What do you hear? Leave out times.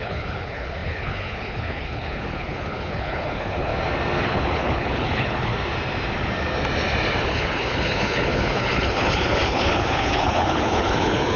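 Boeing 737's CFM56 turbofan engines on final approach to land.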